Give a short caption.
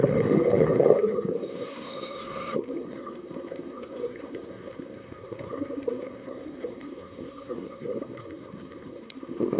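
Scuba diver breathing through a regulator.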